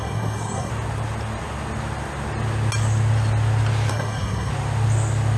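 A metal fork clinking against a dinner plate: two sharp clinks, the first near the start and the second a few seconds later, then a fainter tap. A steady low engine hum runs underneath and is the loudest sound.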